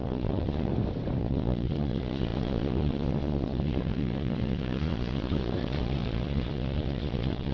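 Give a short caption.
Wind buffeting the microphone, a steady low rumbling that masks most other sound, with the sea washing against the rocks beneath it.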